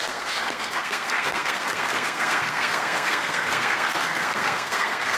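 Audience applauding: many hands clapping together in a steady, dense patter that starts right away and holds throughout.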